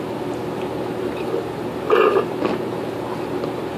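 A person taking a drink: one short swallow about two seconds in, then a fainter one, over a steady low room hum.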